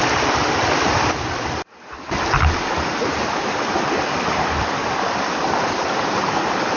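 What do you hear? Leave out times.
Shallow creek water flowing and trickling over rocks, a steady rushing hiss.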